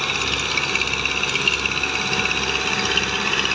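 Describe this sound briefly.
Diesel farm tractor engines running steadily, with a regular low engine beat.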